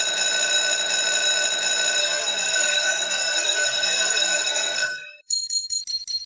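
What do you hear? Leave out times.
Book of Ra Deluxe slot machine's win sound.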